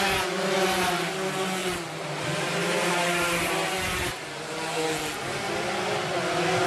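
A pack of 125cc underbone road-race motorcycles passing close through a tight corner, several engines revving at once, their pitch falling and rising as they slow for the bend and accelerate out.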